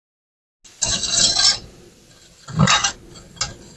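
A brief rattling scrape, then a single sharp knock a second later and a lighter click.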